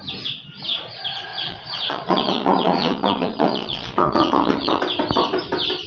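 A crowd of baby chicks peeping continuously in quick, high, downward-sliding cheeps. A louder, lower rasping sound joins between about one and a half and five and a half seconds in.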